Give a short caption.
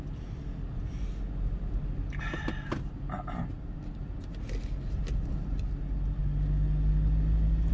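Car driving in expressway traffic, heard from inside the car.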